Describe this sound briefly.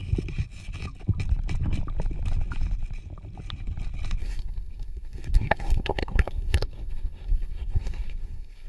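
Underwater sound of a diver working at a rocky seabed: a constant low rumble of water moving against the camera, with many scattered knocks and scrapes and gurgling bursts.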